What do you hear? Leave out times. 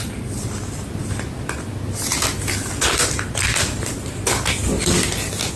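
Small clear plastic zip bags of seed beads and bead findings crinkling as they are picked up and sorted, in irregular bursts of crackling with quiet gaps between.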